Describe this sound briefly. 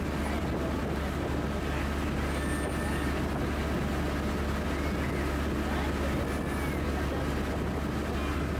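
Resort passenger launch's engine running steadily at cruising speed, a constant low drone heard from aboard, with wind and water noise over it.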